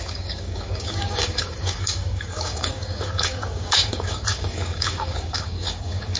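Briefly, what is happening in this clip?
Close-up chewing of dal and rice eaten by hand.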